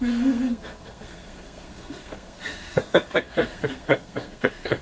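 A woman laughing: a brief hum near half a second in, then a run of short laughing breaths, about four a second, lasting roughly two seconds.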